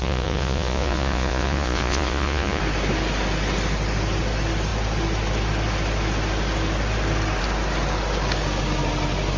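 Kubota tractor's diesel engine running at a steady pace while pulling a loaded trailer, heard from the trailer behind it.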